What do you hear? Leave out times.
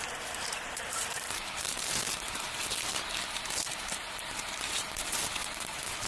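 Fresh corn husks being torn and peeled off the ears by hand: an irregular run of crisp tearing and crackling.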